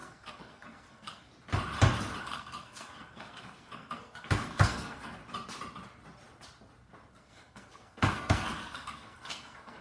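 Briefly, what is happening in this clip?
Punches landing on a double-end bag in short bursts.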